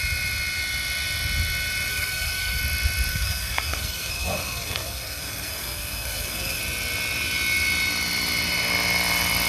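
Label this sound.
RC helicopter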